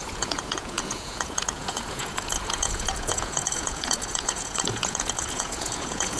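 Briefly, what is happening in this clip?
Spinning reel being cranked to wind line in.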